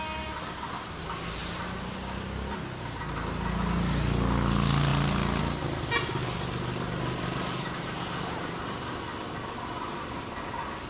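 A motor vehicle passing on a nearby road: its engine swells to a peak about five seconds in and then fades, with a short horn toot right at the start.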